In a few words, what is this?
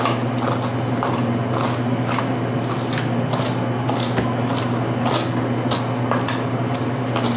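spoon and bowl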